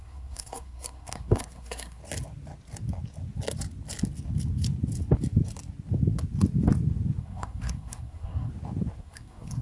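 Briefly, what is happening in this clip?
Rabbits biting and chewing red cabbage leaves: rapid, crisp crunching in quick runs with short pauses, over soft low bumps.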